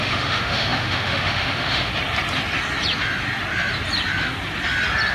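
Low, steady rumble of a distant train, with birds chirping over it in many short high calls.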